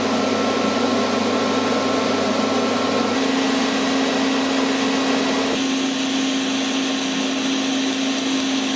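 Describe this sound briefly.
TIG welding arc on a steel square-tube joint from an R-Tech TIG welder, a steady hiss and buzz with a steady hum under it. The tone shifts a few times as the arc current is changed on the foot pedal.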